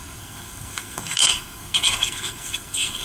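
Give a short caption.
Hands handling a Samsung Galaxy Note 10+ retail box and its accessory tray: a series of short scrapes, rubs and clicks.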